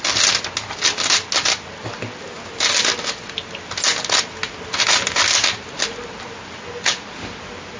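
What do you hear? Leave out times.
Qiyi Wushuang 5x5 speedcube being turned fast in the hands, its layers clicking and clacking in quick irregular bursts with short pauses between.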